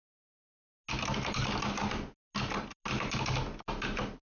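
Computer keyboard typing: quick runs of keystrokes starting about half a second in, broken by short pauses, and stopping a little before the end.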